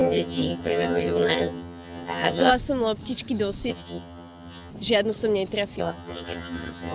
abstract:
here i spent the last day of my childhood, on the day of children, the 1st of june... and i was trying little balls into a net, but couldn't score at all and got a lollipop :: when you were 17 or what? :: there was really something going on that day? :: of course, on the day of children there was always something happening here :: i really didn't know about that :: maybe today not anymore, but back then... :: and you are sure this wasn't in mc donalds? :: no, come on! :: when i was a child i wanted to climb up that stone but i was too small :: and what about today? :: i'm not sure :: if you don't try... come on! :: barbara, you have already been up there? :: yes, recently i even went there with my laptop :: why with your laptop? :: because i was doing some work for university when you were just bumming around :: oh no, i'm always aspiring...